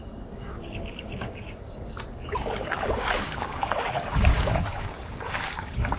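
Kayak paddle strokes: the blades dip and splash in calm lake water, starting about two seconds in and repeating roughly once a second, with low bumps between the splashes.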